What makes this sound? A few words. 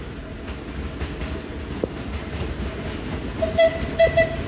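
subway train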